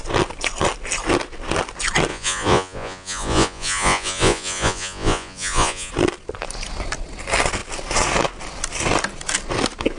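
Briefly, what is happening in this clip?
Close-up crunching and chewing of powder-coated reshaped ice: a frozen block of crushed ice bitten and chewed in quick, dense, irregular crunches.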